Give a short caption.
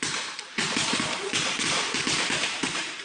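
Ground-fired fireworks cake launching a fan of comets.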